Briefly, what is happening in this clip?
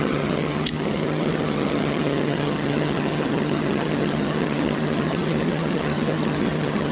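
Steady rush of river water spilling over a low mill dam and running over rocks: a constant, even hiss.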